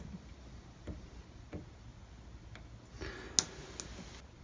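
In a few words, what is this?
lock pick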